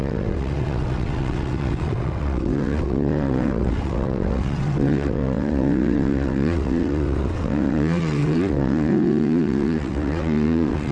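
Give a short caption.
Yamaha YZ250F's single-cylinder four-stroke engine under riding load, revving up and easing off again and again as the throttle is opened and closed around the motocross track.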